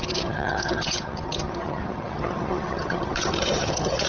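Close-miked eating sounds of cooked crab: shell being pulled apart by hand and bitten, with a few sharp clicks and cracks over a steady low hum.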